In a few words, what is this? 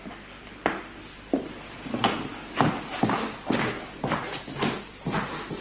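footsteps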